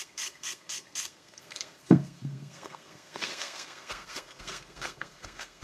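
Hand pump spray bottle squirted in quick succession, about four sprays a second for a second and a half, wetting a dyed fabric strip to dilute ink that came out too intense. A single thump follows about two seconds in, then gloved hands rubbing the damp fabric.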